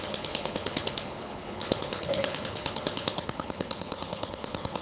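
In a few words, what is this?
laser welder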